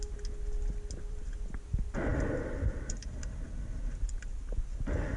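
Underwater sound picked up by a diving camera: scattered clicks over a low rumble, with a short spell of rushing water noise about two seconds in and again near the end.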